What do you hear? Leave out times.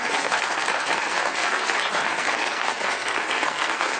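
Audience applauding steadily after an honour is announced.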